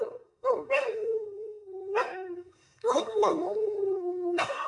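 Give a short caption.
A man and a golden spaniel howling together.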